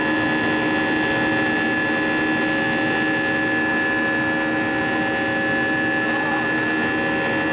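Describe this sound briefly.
Airbus A320 jet engines in flight, heard inside the cabin from a seat beside the engine: a steady, loud roar with several steady whining tones held throughout.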